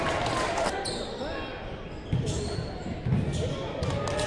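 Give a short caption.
Basketball game sounds in a gymnasium: many spectators' voices and shouts over a ball bouncing on the hardwood court.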